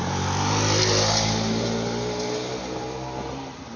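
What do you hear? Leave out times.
Small motorcycle riding up and passing close by.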